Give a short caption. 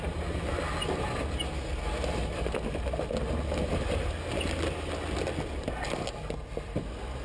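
2008 Jeep Wrangler Unlimited's 3.8-litre V6 running low and steady while crawling, heard close to the front tyre, over the crunch of tyres rolling on rock and gravel and the clanking and rattling of the underbody.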